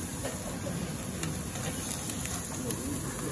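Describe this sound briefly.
Raw beef sizzling on a charcoal tabletop yakiniku grill grate, with small crackles, under background voices talking.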